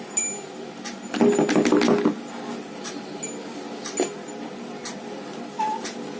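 Paperboard phone box being slid open by hand: the inner box scraping out of its tight sleeve, with light clicks and a squeaky burst of friction about a second in.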